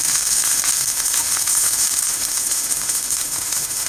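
Steady sizzling hiss with scattered small crackles and pops.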